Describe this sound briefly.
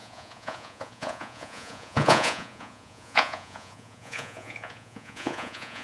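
Toy figures being lifted off a wooden shelf by hand: a scattered series of short knocks, scrapes and rustles.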